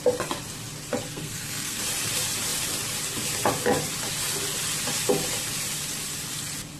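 Chopped onions, cashews and green chillies sizzling in hot oil in a frying pan while a spoon stirs them, with a few short knocks of the spoon. The sizzle grows louder about one and a half seconds in and falls away just before the end.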